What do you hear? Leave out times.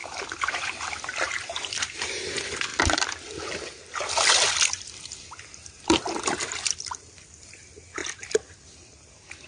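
Shallow muddy stream water sloshing and splashing irregularly as someone wades through it in rubber boots and reaches into it by hand.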